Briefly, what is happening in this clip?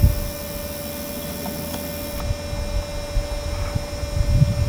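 A steady mid-pitched electrical hum.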